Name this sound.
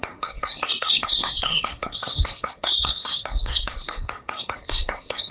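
birds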